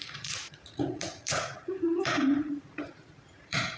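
Scattered sharp clicks and taps of eating at a table: fingers handling a small piece of food over a plate, then a metal spoon knocking against the plate as rice is scooped near the end.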